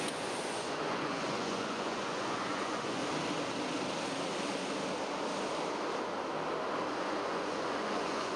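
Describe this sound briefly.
Go-kart engines running loudly and steadily while driving on an indoor kart track.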